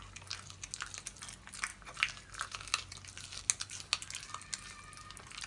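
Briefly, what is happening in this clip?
A Rottweiler-cross puppy chewing frozen raw chicken bones: irregular sharp clicks and crunches of teeth on bone.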